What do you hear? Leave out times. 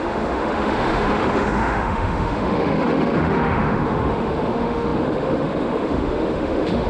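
Steady wind on the microphone and tyre-on-road noise from an electric bike being ridden along a road.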